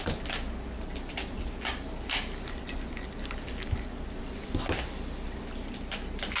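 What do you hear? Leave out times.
Plastic 3x3 speed cube being turned by hand: a quick, irregular series of clicks and clacks as its layers snap round through the turns of an algorithm.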